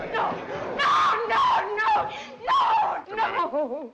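A woman's loud, high-pitched cries, breaking into quick gasping sobs near the end.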